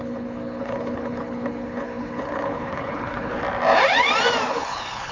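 Electric drill turning slowly in reverse with a bit working into a seized, rusted bolt, a steady whine at first. About four seconds in comes a loud, brief whine that rises and then falls in pitch as the bit bites into the bolt.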